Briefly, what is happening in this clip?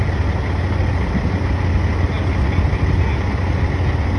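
Steady low rumble of heavy diesel engines running.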